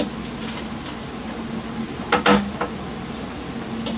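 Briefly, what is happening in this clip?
Male red-breasted nuthatch pecking and striking at a window pane as it attacks its own reflection, defending its territory. Sharp, irregular taps on the glass.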